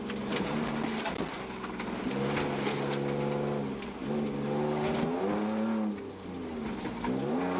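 Toyota Land Cruiser Prado 150 rally car's engine pulling hard, heard from inside the cabin while running on a dirt road. The engine note holds steady, then drops and climbs again twice in the second half. Sharp knocks and rattles from the rough road run through it.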